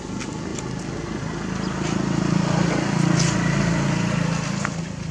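A motor vehicle's engine humming steadily, growing louder about one and a half seconds in and easing off again near the end, as it passes by.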